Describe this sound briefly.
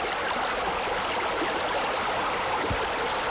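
Loud, steady rush of flowing water, like a waterfall.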